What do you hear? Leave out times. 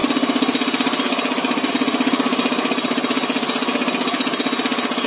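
MK5 rock drill running steadily as it bores into rock.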